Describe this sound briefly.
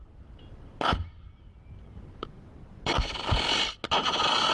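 Munition impacts around a target tank during a live air-to-ground strike.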